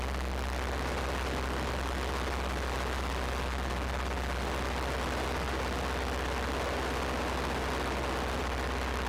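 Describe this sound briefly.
Paramotor engine and propeller running steadily in flight, a constant engine note with wind noise on the microphone.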